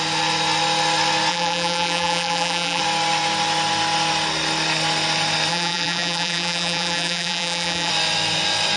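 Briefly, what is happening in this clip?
CNC gantry router's spindle milling aluminium, a steady whine of several tones over the cutting noise, with fainter tones that slide up and down as the cutter follows a circular path.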